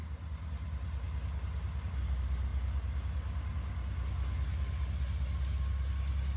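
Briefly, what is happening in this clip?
HO-scale model freight train rolling past on the layout track.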